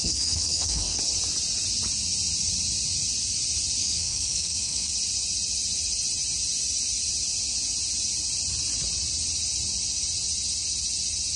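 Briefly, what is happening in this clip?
Steady, high-pitched chorus of evening insects.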